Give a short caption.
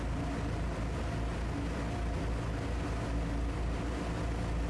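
Passenger ferry under way: its engine running steadily, a constant low drone with a steady hum, over an even rushing wash of water and wind.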